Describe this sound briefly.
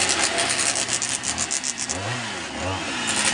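Chainsaw cutting into wood, its motor pitch repeatedly rising and falling as the chain bites and frees in the log.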